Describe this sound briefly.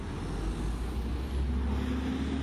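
Road traffic with single-deck buses and cars passing at a junction.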